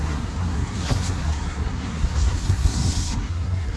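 Outboard motor of a Bayliner DX2000 deck boat running at low speed: a steady low rumble, with a brief hiss a little over two seconds in.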